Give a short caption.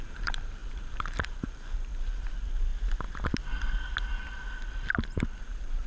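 Water sloshing and gurgling around a head-mounted GoPro in its waterproof housing, covered by a diver's neoprene hood, with frequent sharp clicks and knocks against the housing.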